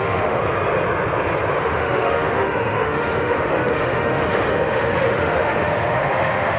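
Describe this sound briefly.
Jet airliner engines through a landing: a Boeing 737-700's CFM56 engines on final approach and touchdown.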